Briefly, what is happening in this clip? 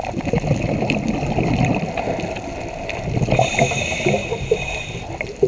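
Underwater scuba breathing through a regulator: slow, uneven breaths, each inhale a hiss and each exhale a gurgling rush of bubbles.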